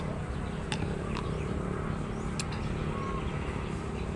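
Mouth sounds of biting into and chewing a ripe santol fruit: a few sharp wet clicks and smacks over a steady outdoor background, with a couple of faint short bird chirps.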